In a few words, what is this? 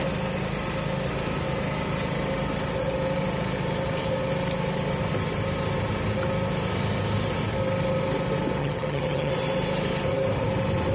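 cordless drill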